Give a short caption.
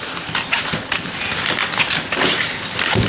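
Cardboard Play-Doh multipack box being handled and pulled open: crinkling and scraping of thin cardboard and paper, with frequent knocks and clicks as the box and plastic tubs bump the tabletop.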